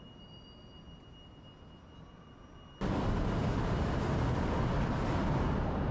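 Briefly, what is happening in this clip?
Steady road traffic noise of a busy city street, heard from the sidewalk.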